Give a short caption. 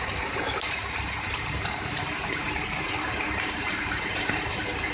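A samosa deep-frying in hot oil in a steel pan: steady sizzling and bubbling.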